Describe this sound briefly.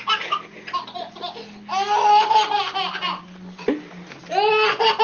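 Toddler giggling and belly-laughing in three high-pitched bouts.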